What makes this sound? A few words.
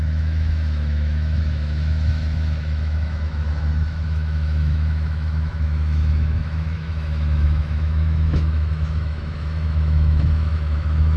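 tractor engine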